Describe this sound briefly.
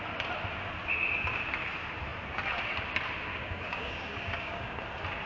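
Ice hockey play: skate blades scraping across the ice make a steady hiss, with scattered sharp clacks of sticks and puck.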